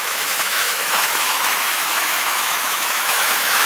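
Skis sliding over snow: a steady scraping hiss that gets a little louder in the first second.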